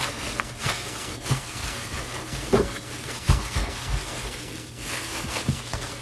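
Gloved hands punching and packing dry seasoned flour onto battered chicken in a stainless steel bowl: irregular soft pats and presses with a rustling, crunching of the flour.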